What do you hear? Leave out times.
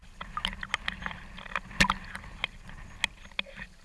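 Water sloshing and splashing against a camera held at the sea surface, full of small clicks and knocks from droplets and ripples hitting the housing.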